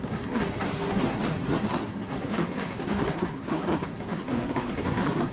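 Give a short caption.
Freight train gondola cars rolling past, a steady rumble of steel wheels on rail with frequent clacks.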